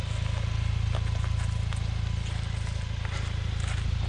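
2019 Ford Ranger pickup's engine running steadily at low revs as the truck creeps down a rocky trail, with a few light knocks of loose rock under the tyres.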